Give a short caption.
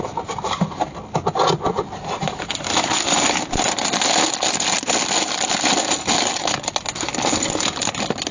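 Cardboard box of plastic building bricks being handled and opened, with light clicks and scrapes.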